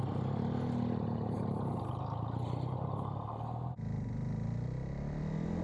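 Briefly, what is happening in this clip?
Motorcycle engine running as the bike rides along, its pitch rising in long sweeps as it accelerates.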